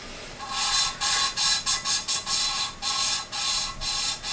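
Hand-lapping a valve into a Ford Duratec cylinder head: the valve twisted back and forth on its seat with gritty grey valve grinding compound, rasping about three strokes a second from about half a second in. The rasp is the abrasive grit being crushed as it grinds corrosion pitting out of the valve seat.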